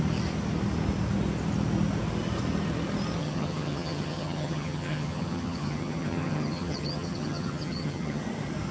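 Steady low hum of distant motor traffic. From about two-thirds of the way in, a small bird chirps in short, high notes, several times.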